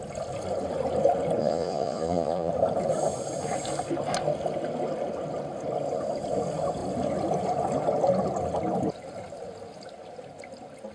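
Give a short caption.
Scuba diver breathing through a regulator, heard underwater: several short hissing inhalations at irregular intervals over a steady bubbling of exhaled air.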